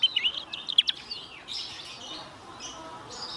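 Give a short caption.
Canary singing in long, fast phrases of high chirps and quick downward-sweeping notes, with short breaks between phrases.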